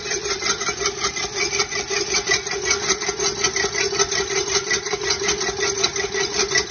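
KitchenAid stand mixer running steadily on a slow speed, its wire balloon whisk spinning through a single egg white in a stainless steel bowl: a steady motor hum with a fast, even whirring rhythm.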